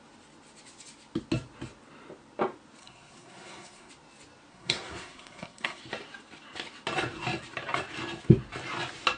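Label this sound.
glass bowl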